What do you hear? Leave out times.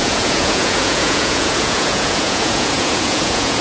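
Steady rush of a waterfall's falling water, an even hiss with no breaks.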